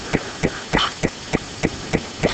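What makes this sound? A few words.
ticking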